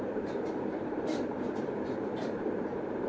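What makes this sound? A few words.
camping stove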